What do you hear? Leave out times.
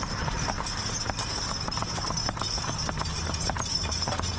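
Hooves of a team of two Belgian draft horses clip-clopping on asphalt at a walk while pulling a rig.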